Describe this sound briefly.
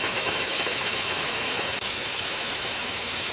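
Oxy-fuel cutting torch on an HK-12MAX-3 portable flame-cutting tractor, hissing steadily as its jet cuts through steel plate.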